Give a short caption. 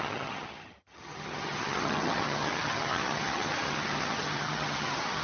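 High-pressure water spray from a pressure-washer wand hissing steadily against a truck's body and engine bay.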